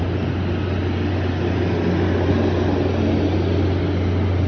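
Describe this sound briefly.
Commuter train approaching and passing along the platform.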